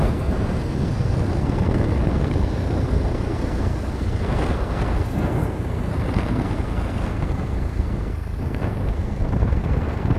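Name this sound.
wind noise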